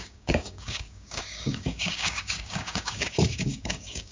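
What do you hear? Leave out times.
Pokémon trading cards handled by hand: cards sliding, flicking and tapping together as they are gathered into a pile. The sounds are faint and scattered.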